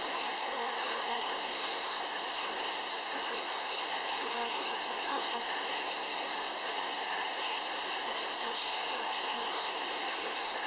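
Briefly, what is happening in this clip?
Small waterfall falling down a sandstone rock face into a rock pool: a steady, even rush of water that does not let up.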